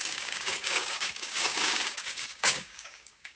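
Clear plastic clothing bag crinkling and rustling as it is opened and the folded scrubs are pulled out, with one sharper crackle about two and a half seconds in, then only faint handling.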